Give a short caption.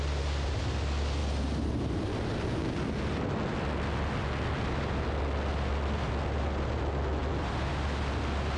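Propeller engine of a light plane droning with wind rushing through the open door.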